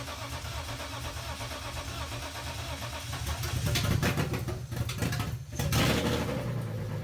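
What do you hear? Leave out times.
Freshly rebuilt BMW S50 straight-six of a 1995 E36 M3 on its first start, with no exhaust fitted. It turns over steadily.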